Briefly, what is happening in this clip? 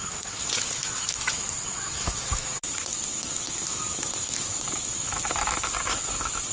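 Wood campfire crackling, with irregular sharp pops and snaps.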